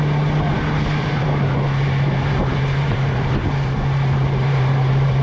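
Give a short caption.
115-horsepower outboard motor running steadily at cruising speed as the boat runs across open water, a constant low hum under wind buffeting the microphone.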